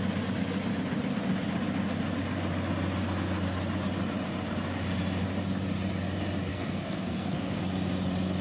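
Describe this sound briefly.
Kubota DC-70 combine harvester's diesel engine running steadily while the machine cuts and threshes rice, a constant drone with the dense whir of its machinery.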